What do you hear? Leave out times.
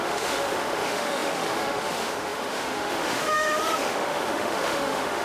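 Wind buffeting the microphone and water rushing past the bow of a boat under way, a steady loud rush with a deep rumble underneath.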